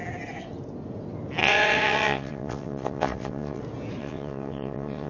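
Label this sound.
calf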